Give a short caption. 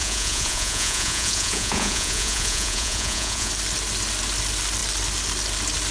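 Whole red chillies frying in oil in a granite-coated wok, a steady sizzle, as they are fried until half-cooked and stirred with a spatula.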